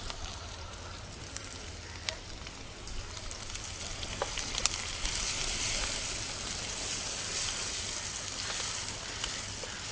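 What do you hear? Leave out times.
Chopped onion frying in hot oil in an iron kadhai.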